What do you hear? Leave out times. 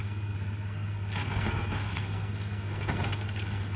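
CAT excavator's diesel engine running steadily while it tears into the wreckage of a wooden barn.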